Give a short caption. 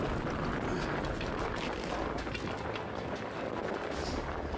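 Fat bike riding along a snowy forest trail: a dense, rough rumble of the fat tyres over snow with frequent small knocks from the bike, and wind buffeting the microphone.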